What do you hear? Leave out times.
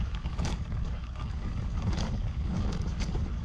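Wind buffeting the action camera's microphone during a slow bicycle ride on a sandy dirt road, a steady low rumble. Scattered small clicks and crackles from the tyres on grit come through the rumble.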